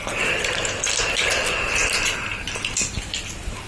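Close, faint chewing of chewy pick-and-mix sweets: soft wet mouth sounds with scattered small clicks.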